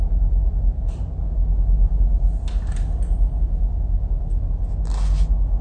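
Steady low hum of room tone, with a few soft rustles and clicks about a half, two and a half and four and a half seconds in, the last one the longest.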